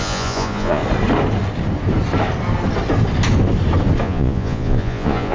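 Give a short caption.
Railway platform sound beside a steam-hauled train of coaches.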